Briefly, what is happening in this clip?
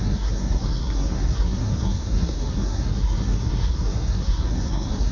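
Car engine idling, a steady low rumble heard from inside the parked car's cabin.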